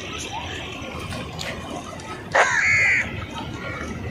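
Grey francolin giving one loud, harsh call about two and a half seconds in, lasting just over half a second.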